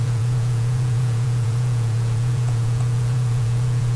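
Steady low electrical hum with an even hiss underneath, unchanging throughout: background noise of the recording during a pause in speech.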